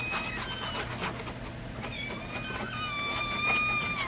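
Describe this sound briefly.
Several young kittens meowing for their milk.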